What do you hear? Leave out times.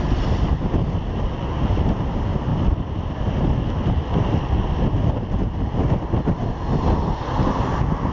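Steady rush of wind and road noise on a bicycle-mounted camera's microphone while riding fast through city traffic, with passing motor traffic running underneath.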